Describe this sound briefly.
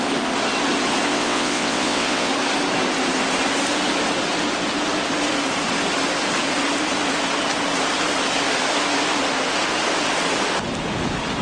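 Outboard motors driving fast center-console boats through choppy water: a steady engine drone over the rush of spray and waves.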